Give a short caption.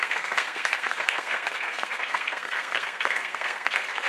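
Audience applauding: many hands clapping in a dense, steady stream that keeps going.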